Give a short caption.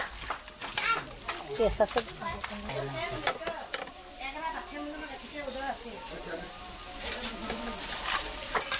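Crickets trill steadily throughout.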